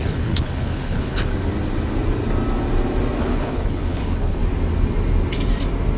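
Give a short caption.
Car cruising on an open highway, heard from inside the cabin: a steady low rumble of engine and tyre noise with a constant hum.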